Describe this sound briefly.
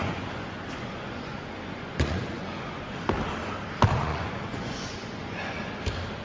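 Feet in trainers stepping up onto a padded box and landing back on a wooden floor in repeated box step-ups.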